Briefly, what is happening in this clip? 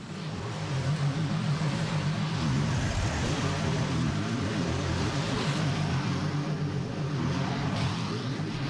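Stand-on zero-turn mower's engine running steadily with its blades cutting through long, overgrown grass.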